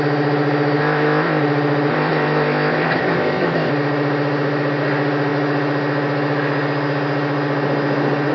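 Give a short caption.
Electric motor and propeller hum of an RC airship picked up by its onboard camera: a steady, constant-pitch drone with several held tones over it.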